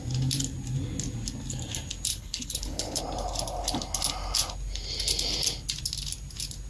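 Small precision screwdriver turning a Loctite-held screw out of a brass American Lock 5200 padlock body, with faint scattered metallic clicks and ticks.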